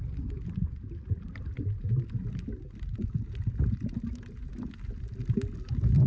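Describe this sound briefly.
Sea water churning and gurgling around a camera held underwater, a muffled low rumble.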